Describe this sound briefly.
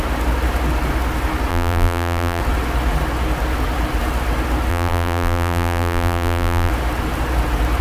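A steady low rumble with a constant hum and faint steady tones above it, unchanging throughout.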